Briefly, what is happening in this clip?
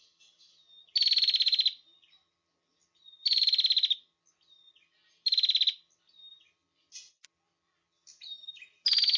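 Prenjak lumut bird lure call.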